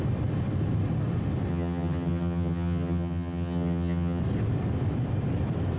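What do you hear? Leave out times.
Steady low rushing cabin noise inside a Boeing 777-300ER airliner in flight, from its engines and the air streaming past the fuselage.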